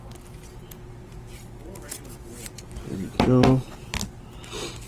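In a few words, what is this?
card handling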